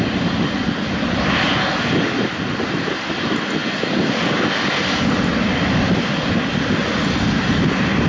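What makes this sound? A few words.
jet engine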